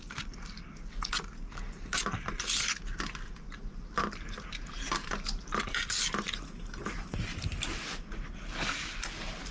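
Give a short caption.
Scattered clinks and knocks of metal dishes and utensils.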